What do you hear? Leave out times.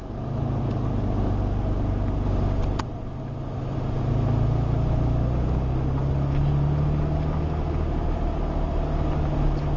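Holden Rodeo ute's engine and tyres heard from inside the cab while driving slowly.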